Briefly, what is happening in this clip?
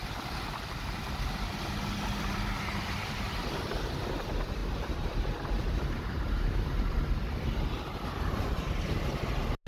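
Road and wind noise inside a car driving at highway speed.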